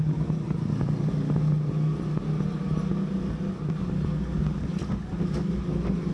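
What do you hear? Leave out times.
Motorcycle engine running steadily at a constant cruising speed, with a low, even hum, ridden through a concrete tunnel.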